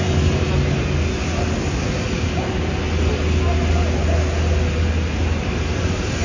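Busy city street ambience: a steady low rumble of traffic with the voices of passing pedestrians.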